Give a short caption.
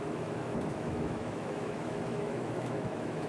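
Steady rush of open-sea waves and wind seen from a cruise ship's deck, with a faint steady low hum underneath.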